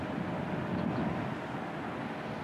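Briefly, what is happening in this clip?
ACA Allertor 125 rotating tornado siren sounding its steady tone as the horn turns.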